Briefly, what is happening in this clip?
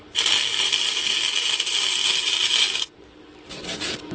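Harbor Freight arc welder laying short welds on steel: five bursts of crackling arc hiss that start and stop abruptly.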